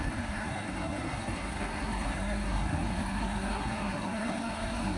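Vande Bharat Express (Train 18) electric multiple-unit trainset passing at close range: a steady rumble of wheels on rail with a constant low electrical hum.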